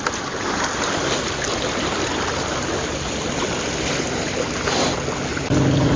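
Steady wash of wind and small waves against breakwater tetrapods. About five and a half seconds in, a steady engine drone sets in suddenly and holds at one pitch.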